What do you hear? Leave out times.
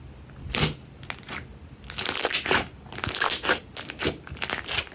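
Hands pressing, pulling and stretching a thick, sticky slime, giving irregular crackles and pops in busy bursts with short quiet pauses between them.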